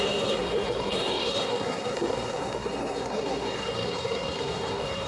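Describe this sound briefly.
Several farm tractors running as they drive past in a line, a steady engine noise.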